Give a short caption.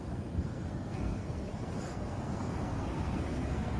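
Steady sound of ocean surf and wind rumbling on a phone microphone.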